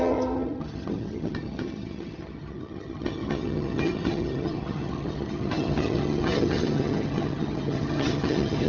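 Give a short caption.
Leslie RS3L chime horn on an EMD GP38 diesel locomotive sounding two blasts.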